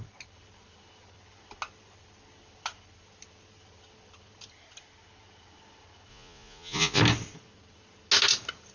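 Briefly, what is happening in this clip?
Scattered small clicks and taps of a screwdriver and plastic parts as a vacuum cleaner's motor and housing are handled during disassembly.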